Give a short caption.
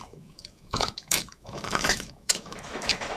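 A person biting and chewing on a chunk of boiled beef shank with tendon, with many irregular wet mouth clicks and a few longer noisy stretches of eating.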